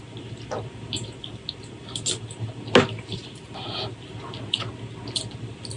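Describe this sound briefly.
Close-miked wet eating sounds of rice and spicy mustard greens being eaten by hand: chewing and lip smacks heard as sharp wet clicks.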